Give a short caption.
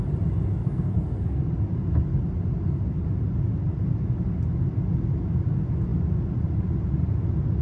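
Steady low rumble inside the cabin of a Boeing 777-200ER on approach with flaps extended: the engines and the rush of air over the fuselage. It holds level throughout, with a few faint ticks.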